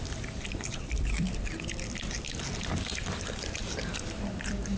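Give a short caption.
A small dog chewing raw cabbage.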